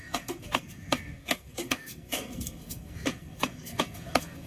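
A knife chopping a tuna loin into chunks on a wooden log chopping block: sharp, even chops at about three a second.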